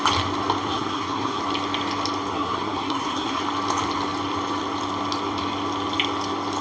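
Battered cauliflower pieces sizzling steadily as they deep-fry in hot oil, with a few light clicks.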